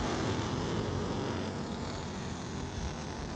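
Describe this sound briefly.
A pack of racing karts' engines speeding up.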